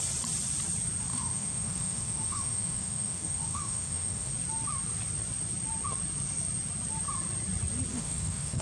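Outdoor ambience: a steady high-pitched insect drone, with soft short chirps repeating about once a second and a low rumble underneath.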